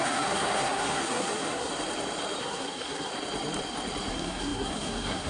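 Motorcycle engine idling at low revs. Its note grows stronger about three and a half seconds in.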